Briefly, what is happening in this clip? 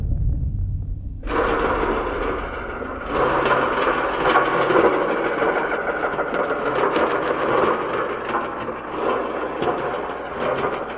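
Dense, noisy, crackling texture of an experimental live sound-art score, peppered with small clicks.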